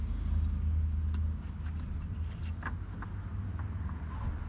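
A low steady rumble, stronger for the first second and a half and then easing off, with a few faint clicks of tools and engine parts being handled.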